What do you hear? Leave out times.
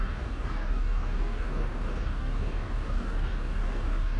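Steady road traffic noise: a constant low rumble of vehicle engines.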